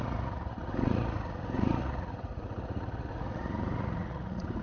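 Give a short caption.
Janus Phoenix 250's single-cylinder engine idling on half choke while it warms up from a cold start. Its note swells briefly a few times.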